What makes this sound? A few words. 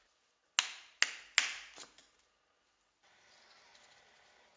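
knocking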